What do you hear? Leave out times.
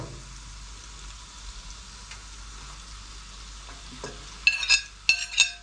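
Onions sizzling in hot oil in a frying pan, stirred now and then with a spatula scraping the pan.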